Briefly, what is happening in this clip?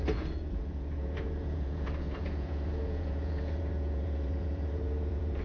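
Mini excavator's diesel engine running steadily with a deep hum.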